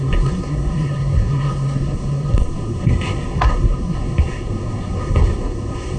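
Hand kneading soft, sticky cookie dough of margarine, oil, yogurt, egg and flour in a plastic bowl: soft squishing with a few short knocks against the bowl, the loudest near the middle. A steady low hum stops about two and a half seconds in.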